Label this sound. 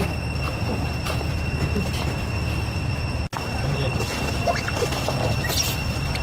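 forest ambience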